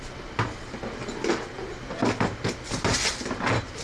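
Handling noise from small hard tool parts, such as drill bits and quick-change adapters, being picked up and set down: about seven light clicks and knocks, unevenly spaced, the loudest in the second half.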